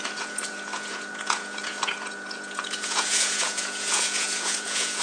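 A person chewing fast food: small irregular wet mouth clicks and smacks, over a faint steady electrical hum.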